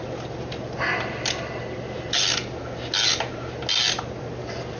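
Top cap being unscrewed by hand from a 2015 Ducati Scrambler's upside-down front fork tube: short rasps of the threads turning, three main ones under a second apart with fainter ones before them.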